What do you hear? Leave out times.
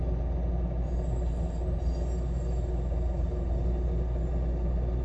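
Intermodal freight train's trailer-carrying cars rolling past a grade crossing: a steady rumble.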